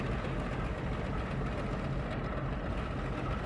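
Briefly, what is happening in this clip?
Diesel-electric locomotive engine running steadily as the locomotive moves slowly along the track with the Kirow crane train, with scattered sharp clicks.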